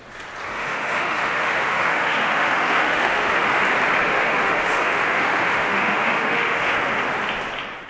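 Audience applauding, building up over the first second and then holding steady until it cuts off abruptly near the end.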